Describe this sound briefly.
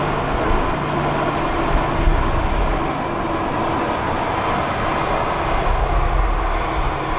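Jet engines of an Airbus A320 airliner rolling out along the runway after landing: a steady engine noise with a low rumble that swells and fades.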